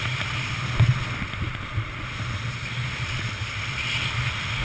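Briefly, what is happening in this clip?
Snowboard sliding and carving down groomed snow, a continuous scraping hiss over the low rumble of wind on the microphone.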